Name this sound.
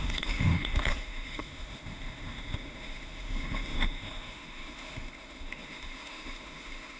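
jet ski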